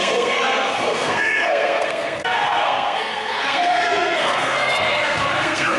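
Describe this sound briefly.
A basketball bouncing on a gymnasium's hardwood floor during live play, with players' and spectators' voices throughout.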